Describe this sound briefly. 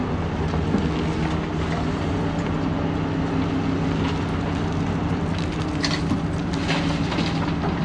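Crawler excavator's diesel engine running steadily while it works, with several short bursts of clattering as gravel and rock are dropped from the bucket into a steel dump truck bed.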